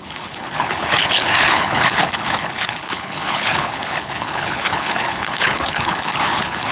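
Knife blade scraping the singed, charred skin of a goat's head in repeated short, rough strokes, cleaning off the burnt hair.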